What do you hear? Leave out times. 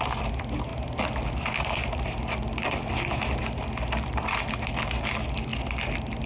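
Small objects and papers being handled and moved about on a desk close to the microphone: a run of irregular clicks, light knocks and rustles.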